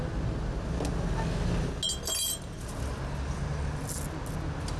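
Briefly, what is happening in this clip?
A metal spoon clinking a few times, ringing briefly, over a low steady rumble of street traffic.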